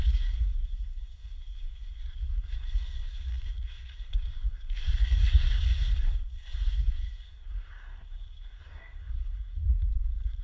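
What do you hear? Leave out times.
Wind rumbling on the camera microphone while skiing downhill, with the skis hissing and scraping over the snow in surges that rise and fall with the turns.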